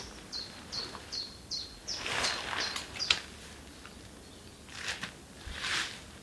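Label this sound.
bird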